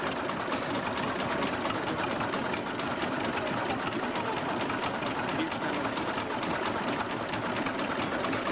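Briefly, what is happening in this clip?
Old engine running with a fast, regular beat.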